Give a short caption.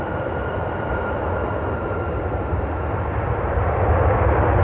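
Airbus A330-200 jet engines at takeoff power, the rumble steadily growing louder as the airliner takes off, with a faint whine that sinks slightly in pitch.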